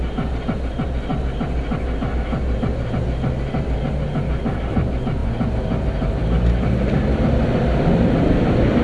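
Car engine and road noise heard from inside the cabin. It idles with a fast patter of ticks, then grows louder from about six seconds in as the car pulls away and speeds up.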